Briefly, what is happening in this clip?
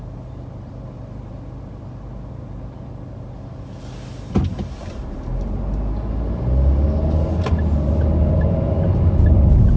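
Inside a car.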